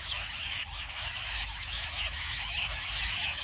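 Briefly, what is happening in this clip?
Chorus of jungle bush quail calls.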